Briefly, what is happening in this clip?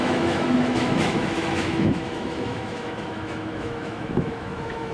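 A level-crossing bell ringing with a repeating tone.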